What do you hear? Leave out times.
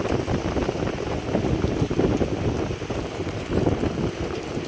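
Rain falling steadily, with wind gusting on the microphone.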